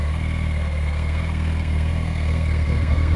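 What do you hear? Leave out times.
A 2007 Yamaha YZF-R1's inline-four engine on its stock exhaust, idling steadily.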